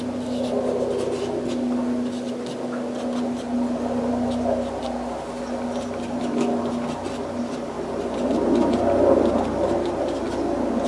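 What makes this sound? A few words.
scraping on paper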